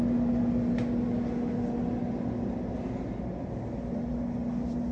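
Steady machine hum with a constant low tone, easing slightly in level, and a faint click about a second in.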